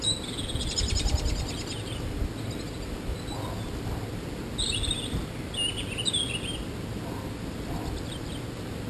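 Small songbirds calling faintly: a rapid high trill about half a second in, then short high chirps around four and a half and six and a half seconds in, over a low background rumble.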